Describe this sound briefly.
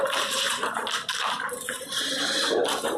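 Footsteps crunching on grit and dry leaves over a concrete walkway, a steady run of short crackly steps.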